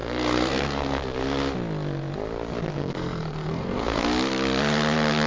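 Engine of a Honda off-road race machine, heard from onboard, revving hard and easing off again and again as it is ridden through tight trees. The pitch climbs and falls about three times, holding steady for about a second near the end before dropping.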